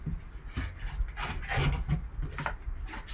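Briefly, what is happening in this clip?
Gloved hands handling a cardboard trading-card box and its foam insert: cardboard and foam rubbing and scraping, with light knocks.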